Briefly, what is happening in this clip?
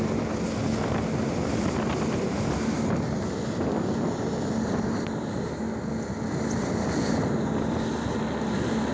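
Jet ski engine running at speed while towing a loaded banana boat.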